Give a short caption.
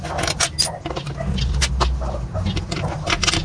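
Metal hand tools clinking and clicking against a GY6 scooter engine as the bolts of its CVT side cover are worked loose with a socket wrench and a T-handle. The clicks come irregularly.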